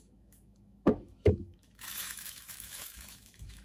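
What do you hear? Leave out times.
Crinkling and rustling of plastic being handled.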